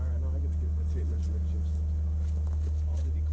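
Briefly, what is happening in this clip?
Heavy diesel engine idling, a steady low rumble with no change in speed.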